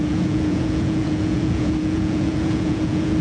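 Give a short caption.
Steady cabin noise of a Boeing 787-10 taxiing: an even low rumble from the running engines and airframe, with a steady hum.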